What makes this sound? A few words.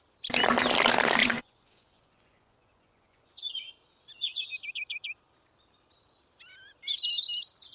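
cement pouring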